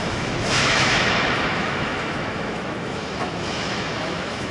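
Indistinct murmur of many visitors' voices echoing in a large stone cathedral interior, a steady wash of sound that swells about a second in and again near the end.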